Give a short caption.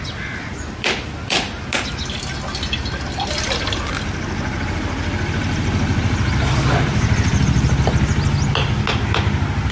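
Sharp knocks of a heavy knife blade striking the hard shells of dry, husked coconuts to crack them open. The knocks come singly and in quick twos and threes at irregular intervals.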